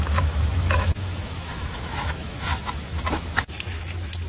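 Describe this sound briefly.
Charcoal crumbled by hand and dropped into a cut plastic bottle.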